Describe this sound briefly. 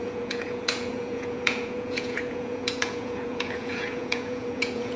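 Metal spoon clinking and scraping against a glass bowl while cream and powdered sugar are stirred together: irregular light clinks, a few louder ones, over a steady hum.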